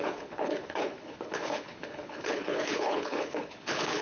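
Clear packing tape being picked at and peeled off a cardboard box: scattered crackles and taps, then a longer stretch of peeling noise near the end.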